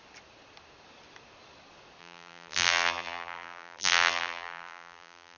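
Two single shots from a 9mm Uzi submachine gun, a little over a second apart. Each one trails off over about a second.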